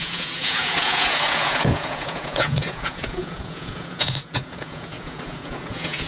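A metal ladle knocking and clinking against an electric wok as a dish is stirred, with a loud knock about one and a half seconds in and a quicker cluster of clinks later. Just before that a burst of sizzling hiss rises, as liquid goes into the hot pan.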